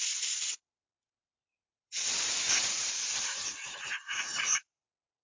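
Pressurised spray hissing in short blasts into a small-engine carburetor to clear its jets and passages: one burst ends about half a second in, then a longer one with two brief breaks stops about four and a half seconds in.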